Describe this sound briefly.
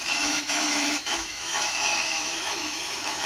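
Motorized equine dental float, a Milwaukee cordless power tool, grinding a horse's molars.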